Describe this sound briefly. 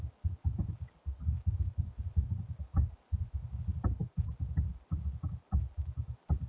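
Computer keyboard typing.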